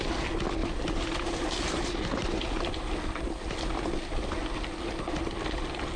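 Trek Supercaliber mountain bike riding on a rough dirt forest track: tyres crunching over the ground and the bike rattling with many irregular clicks and knocks, over a steady hum.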